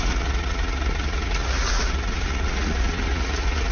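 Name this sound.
diesel engine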